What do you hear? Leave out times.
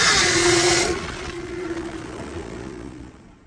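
Cars accelerating flat out in a roll race.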